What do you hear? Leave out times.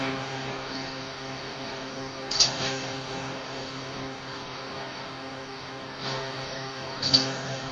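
Steady, faint electrical mains hum made of several held tones, with a few short computer mouse clicks spaced through it.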